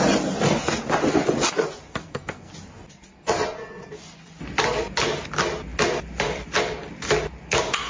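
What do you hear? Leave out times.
Hands handling packaging at close range: a cardboard shipping box being opened and unpacked, plastic and paper wrappers crinkling and rustling, and small packets clicking against a metal wire basket as they are stacked in. The sound is a dense run of short crackles and taps.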